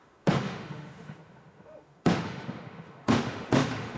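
Aerial firework shells bursting: four sharp bangs, the first about half a second in, one just after two seconds, and two close together near the end, each trailing off in a rolling echo.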